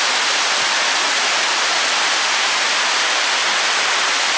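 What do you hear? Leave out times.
A tall waterfall pouring down stepped rock ledges.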